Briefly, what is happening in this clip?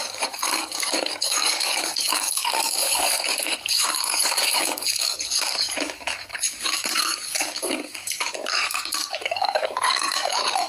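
Hard ice being bitten and chewed close to a clip-on microphone: dense, irregular crunching and cracking.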